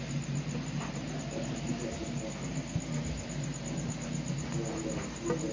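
Boiled rice being tipped from a steel plate into a hot wok of fried vegetables: a steady hiss under a faint high pulsing tone, with light clicks of the plate against the wok about a second in and again around five and a half seconds in.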